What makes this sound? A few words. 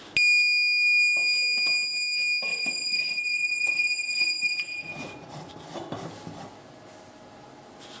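buzzer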